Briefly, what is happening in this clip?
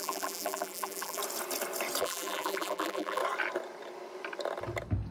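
Water running or being poured, a steady hiss that starts after two sharp knocks.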